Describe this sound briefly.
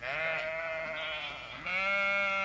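Sheep bleating over and over.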